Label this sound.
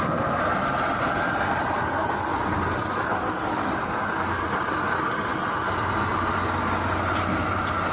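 helicopter tug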